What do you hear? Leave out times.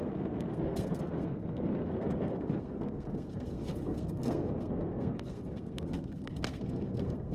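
Steady wind rumble on the microphone with scattered clicks and knocks from handling a netted lake trout and landing net in an aluminum boat.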